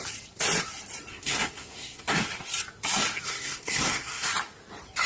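Long-handled rake scraping and rustling through dry cut grass and stubble on hard ground, in about seven short strokes roughly one a second, the last ones loudest.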